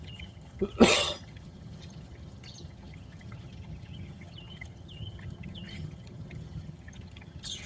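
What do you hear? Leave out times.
Goldendoodle puppies.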